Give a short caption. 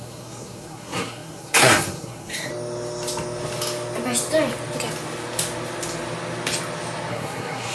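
Microwave oven being shut and started.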